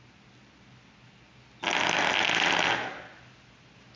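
Dog training collar receiver set off from its remote, buzzing loudly on a hard surface for just over a second. It starts abruptly about two seconds in and fades away, with a rough, rapid rattling texture typical of the collar's vibration motor.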